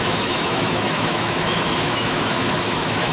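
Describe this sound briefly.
Urad dal medu vadas deep-frying in hot oil in a wok: a steady sizzle.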